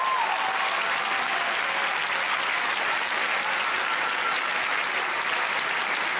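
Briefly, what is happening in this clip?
Large concert audience applauding steadily in welcome.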